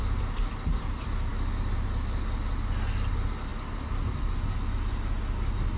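Steady low rumble of the fishing boat's engine running, with a short knock about half a second in.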